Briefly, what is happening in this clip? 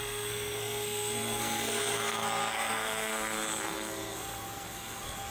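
OXY 4 electric RC helicopter flying: a steady whine from its Scorpion motor and rotors, swelling in loudness several times as it manoeuvres and passes.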